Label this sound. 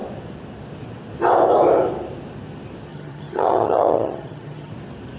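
dog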